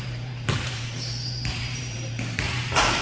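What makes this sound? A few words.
basketball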